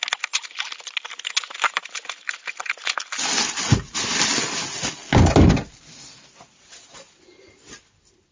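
A cardboard parcel being opened with a Fiskars knife. The blade scrapes and slices through packing tape in a quick run of scratchy clicks, then there is a longer rip of tape or cardboard, and a heavy thump of the box about five and a half seconds in.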